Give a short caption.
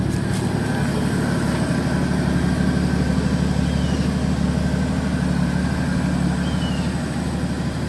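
A Ford 300 cubic-inch (4.9 L) inline-six idling steadily while still cold, at about 600 rpm, shortly after a cold start.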